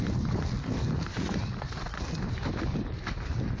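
A pony's hoofbeats on soft, wet grass, with wind rumbling on the helmet microphone.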